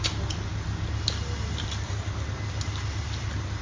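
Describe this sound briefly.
Forks and fingers handling food at a table: scattered light clicks and taps of cutlery against plates and trays, over a steady low hum.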